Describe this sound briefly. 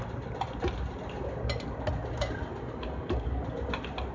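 Metal spoon stirring a thick yogurt mixture in a cut-glass bowl, with many light clicks and scrapes of the spoon against the glass, over a low background hum.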